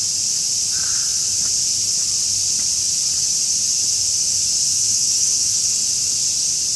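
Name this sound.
insects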